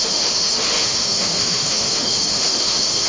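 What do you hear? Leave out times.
Steady steam hiss in the cab of a 1925 La Meuse steam locomotive.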